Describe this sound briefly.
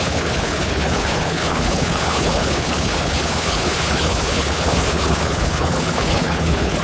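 Wind buffeting the microphone over the rush of surf, with a steady low engine-like drone underneath.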